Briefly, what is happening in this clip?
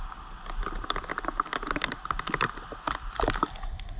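Pool water lapping and sloshing around a camera held at the surface.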